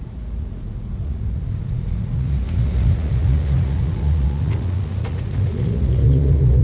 Chickerell, Dorset, UK - East St, Chickerell, 8am on WLD
world listening day, WLD
18 July 2012